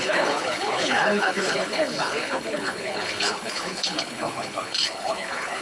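Indistinct conversation among people at a dinner table. Near the end come two sharp clinks of tableware, about a second apart.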